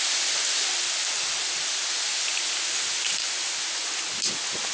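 Heritage Rough Rider single-action .22 revolver being handled at the cylinder: two light metallic clicks a little over three seconds in, then one sharp click about a second later.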